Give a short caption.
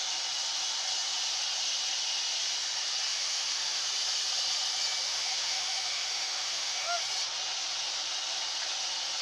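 Sawmill band saw running and ripping lengthwise through a large log: a loud, steady hiss of the blade cutting wood.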